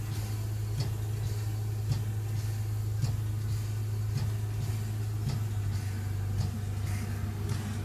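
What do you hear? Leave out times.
LNER B12 4-6-0 steam locomotive on the move, heard from its cab.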